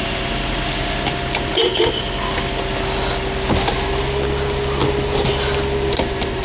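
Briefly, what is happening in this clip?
2003 Nissan Maxima's 3.5-litre V6 idling steadily, heard from inside the cabin, with scattered clicks and knocks from handling in the car.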